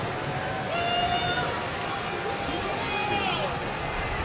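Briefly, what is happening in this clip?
Stadium crowd murmur with faint distant shouts.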